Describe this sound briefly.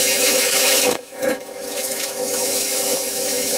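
Dust collector running, pulling air and wood chips through a Thien-baffle chip separator: faint, steady rushing air over a low motor hum.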